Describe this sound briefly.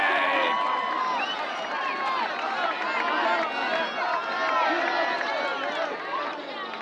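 Crowd of baseball spectators shouting and cheering, many voices overlapping without a break.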